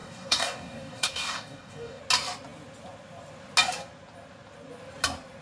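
Metal spatula scraping and clanking against a stainless steel wok as chicken and vegetables are stir-fried, about five strokes at uneven spacing.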